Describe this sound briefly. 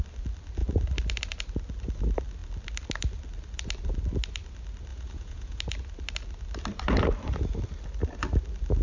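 Baofeng UV-5R handheld radio's keypad buttons being pressed, a string of small irregular clicks as a frequency is keyed in, over low handling rumble.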